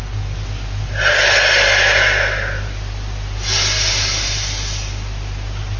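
A woman taking slow, deep breaths in and out: a long audible breath of about a second and a half, then a second, fainter one.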